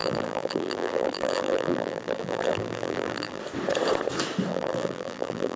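Footsteps crunching over fallen plaster and debris, with gear and clothing rustling and irregular scrapes and knocks.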